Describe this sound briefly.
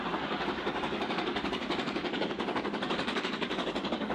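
Steam locomotive hauling a passenger train at speed, its exhaust beating in a fast, rapid chuff.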